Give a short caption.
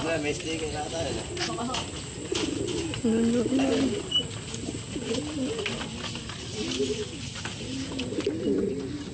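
Racing pigeons cooing, low warbling coos repeating and overlapping one after another.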